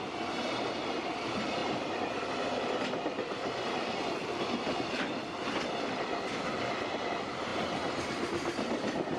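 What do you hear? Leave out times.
A level-crossing warning bell rings in a steady beat.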